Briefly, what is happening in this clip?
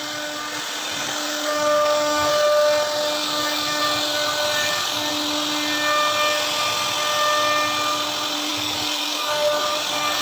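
CNC router spindle running at speed as its bit carves a relief pattern into a wooden door panel. It gives a steady whine.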